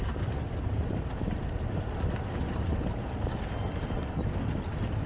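Low, irregular rumbling of wind buffeting the microphone, with a few short knocks near the end.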